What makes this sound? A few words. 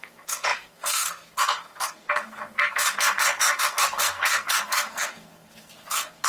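ratchet wrench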